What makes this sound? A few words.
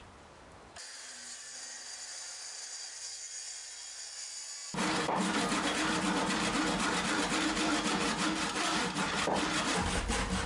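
handsaw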